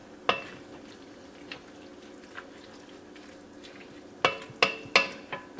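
Wooden spoon stirring lentils and Swiss chard in an enamelled pot, knocking against the pot now and then: a few single knocks, then a quick run of three about four and a half seconds in and another near the end, over the low sound of the pot simmering.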